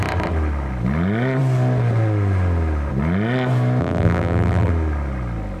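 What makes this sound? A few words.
car exhaust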